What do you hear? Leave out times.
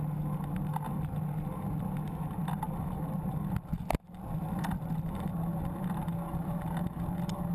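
Wind and road noise on an action camera riding with a mountain bike along paved road, with a steady low hum and motor traffic alongside.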